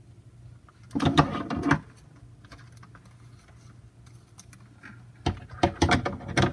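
Clear packing tape being pulled off its roll in two bursts of rapid crackling: a short pull about a second in and a longer, stop-start pull near the end.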